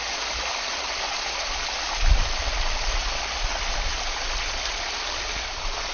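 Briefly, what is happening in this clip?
Small waterfall spilling into a pool: a steady rush of water, broken by a few brief low rumbles.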